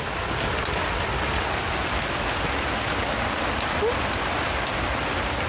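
Steady rain falling, with scattered sharp ticks of individual drops landing close by.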